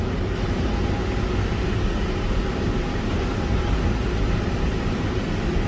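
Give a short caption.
Resort tram running along its route, a steady low rumble heard from inside the car.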